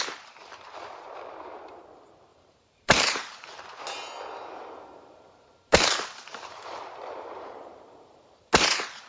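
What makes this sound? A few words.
rifle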